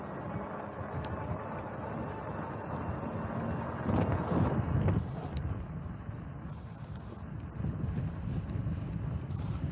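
Wind buffeting the microphone of a camera on a moving bicycle, a steady low rumble. A few knocks about halfway through, likely from the bike jolting over joints between the concrete slabs.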